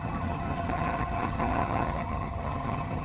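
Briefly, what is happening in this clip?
Open-cockpit sports racing car's engine at race pace, heard from the cockpit: the revs climb repeatedly through the gears and drop away on lifts and downshifts, with a steady rush of wind and road noise underneath.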